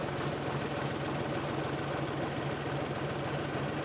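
An engine idling steadily, a low even hum over a haze of noise.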